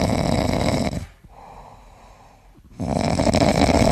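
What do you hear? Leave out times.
Snoring: two long, loud rasping breaths with a quieter breath between them.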